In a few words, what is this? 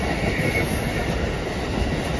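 train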